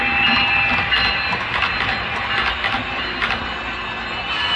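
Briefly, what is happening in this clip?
HO scale model passenger train rolling past on the track, its wheels clicking over rail joints over a steady running hum.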